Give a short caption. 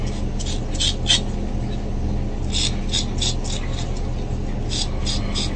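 A small bristle cleaning brush scrubbing a small pistol part.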